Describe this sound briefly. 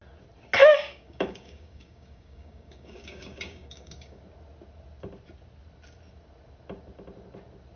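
Aluminium soda cans being tapped and opened.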